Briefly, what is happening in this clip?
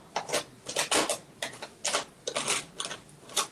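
Sheet of decoupage paper being handled, crinkling in a string of faint, irregular crackles.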